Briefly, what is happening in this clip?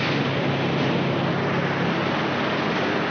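Potato chip processing line running: conveyors and other factory machinery making a steady, loud mechanical noise with a low hum underneath.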